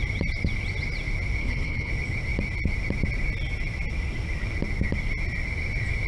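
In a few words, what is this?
insects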